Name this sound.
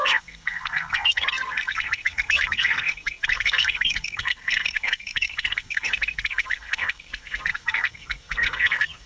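quail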